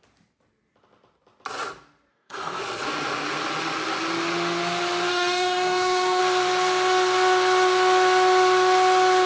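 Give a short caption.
Arcbt single-serve personal blender running on a thick avocado shake.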